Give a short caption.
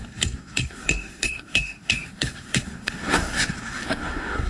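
A metal tent peg being hammered in.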